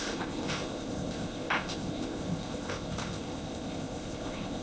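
Steady hum of a wall-mounted air conditioner, with one sharp knock a little under two seconds in and a few fainter taps around it.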